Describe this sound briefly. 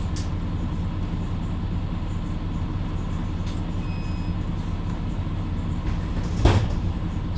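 Interior of a Mercedes-Benz Conecto LF city bus: a steady low diesel engine drone.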